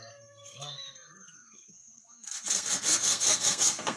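Hand saw cutting through bamboo in quick, even strokes, starting loud about two and a half seconds in.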